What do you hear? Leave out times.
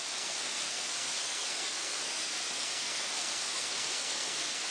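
Heavy rain pouring down steadily on dense garden foliage, a continuous hiss.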